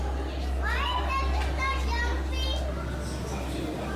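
A young child's high-pitched voice: short excited calls with rising pitch, from about a second in until near the three-second mark. Underneath runs a steady low hum.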